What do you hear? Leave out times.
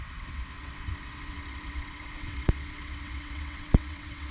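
Takeuchi TB2150R excavator running while its boom is lowered and the arm stretched out: a steady engine hum with a thin high whine, wind rumble on the microphone, and a few sharp knocks.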